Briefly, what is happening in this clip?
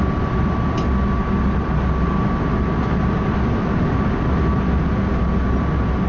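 Running noise of an NS ICM electric multiple unit heard from the driver's cab.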